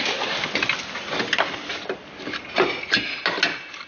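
Scattered light clicks and knocks of metal parts and tools being handled while a drive-by-wire throttle pedal bracket is test-fitted, with a brief rush of noise at the start. The sharpest knocks come about two and a half seconds in.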